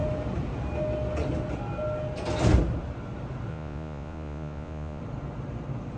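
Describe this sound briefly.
Passenger doors of an E233 series 7000 commuter train closing. A door chime sounds three short repeated notes.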